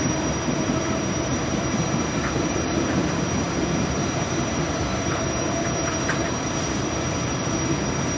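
RTA Blue Line light-rail car running along the track, heard from on board: a steady rumble with a faint, thin high whine held throughout.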